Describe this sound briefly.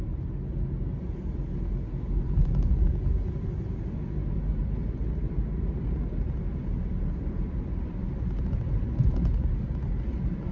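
Steady low road rumble of a moving car heard from inside the cabin: tyre and engine noise, swelling and easing slightly with traffic.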